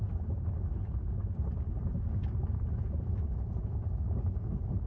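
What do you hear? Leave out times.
Car driving slowly on a gravel track, heard from inside the cabin: a steady low rumble of tyres and engine.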